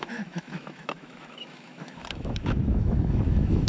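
Mountain bike rolling fast down a dirt singletrack, recorded by a handlebar-mounted camera: a few clicks and rattles, then, about one and a half seconds in, loud low rumble from wind buffeting the microphone and the tyres on the trail as the bike picks up speed.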